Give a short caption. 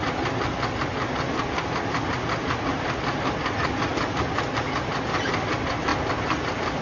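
Alliance accumulation conveyor table running empty, its wide modular plastic belt travelling over the bed with a steady, fast, even clatter.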